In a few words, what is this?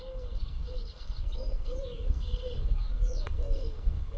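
birds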